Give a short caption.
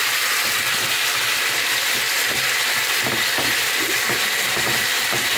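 Chicken pieces and onion sizzling as they fry in fat in a cast-iron pan.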